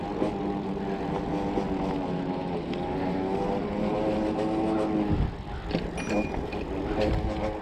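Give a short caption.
Electric mountain bike's motor whining, its pitch rising and falling with speed, over tyre noise on a dirt trail, with several knocks and rattles as the bike goes over bumps.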